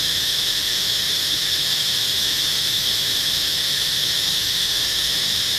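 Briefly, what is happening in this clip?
A steady, high-pitched chorus of insects droning without a break.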